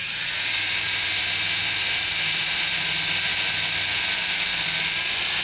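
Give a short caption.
Syma S111G toy RC helicopter's small electric motors spinning its coaxial rotors while it sits on the ground.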